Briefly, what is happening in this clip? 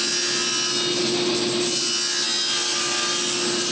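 Benchtop thickness planer planing panels of pallet-wood strips, in two long runs with a quieter gap between them.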